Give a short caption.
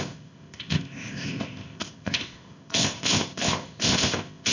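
Litton Royal 203 manual portable typewriter being typed on.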